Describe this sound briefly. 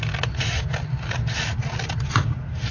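Scissors snipping through paper.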